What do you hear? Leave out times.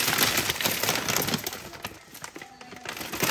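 Plastic poly mailer bag and clear plastic packaging crinkling and rustling as they are handled and an item is pulled out.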